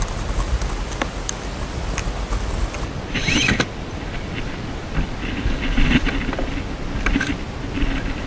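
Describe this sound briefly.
A child car seat being handled and lifted into a car's back seat.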